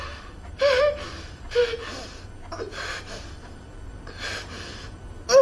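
A woman sobbing hard: gasping breaths and short, strained cries about once a second, the loudest near the end.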